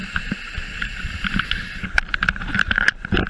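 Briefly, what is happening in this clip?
Scuba regulator breathing heard underwater.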